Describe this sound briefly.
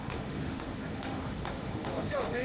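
Voices of players on the softball field.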